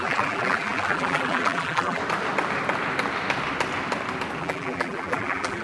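An audience applauding: many people clapping together, dying away near the end.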